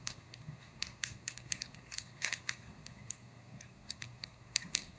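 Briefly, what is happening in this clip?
Small orange candy wrapper being worked open by fingers.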